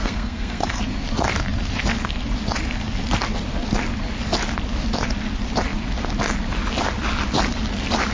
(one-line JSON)
{"title": "gravel path, Shugakuin Imperial Villa, Kyoto - walking", "date": "2014-11-01 15:53:00", "description": "near water canal\nrhythm of steps", "latitude": "35.05", "longitude": "135.80", "altitude": "129", "timezone": "Asia/Tokyo"}